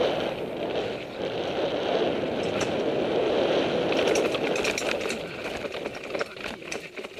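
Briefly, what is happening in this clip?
Mountain bike riding dirt singletrack: a steady rolling rush of tyres and moving air.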